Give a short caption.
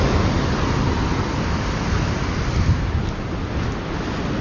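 Sea surf washing onto a beach, with wind rumbling on the microphone.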